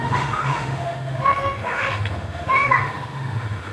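Children talking and calling in high-pitched voices, loudest twice, about a second and a half and nearly three seconds in, over a low steady hum.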